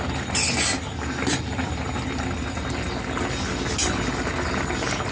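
Jute-leaf soup boiling in a kadai over a gas burner, a steady bubbling hiss. There is a brief scrape near the start and a sharp click about four seconds in.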